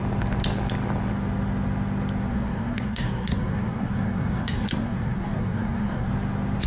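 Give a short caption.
Sharp, single clicks over a steady low hum.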